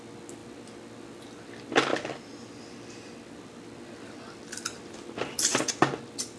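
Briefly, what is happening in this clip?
Snow crab leg shells being cracked and snapped open by hand and eaten.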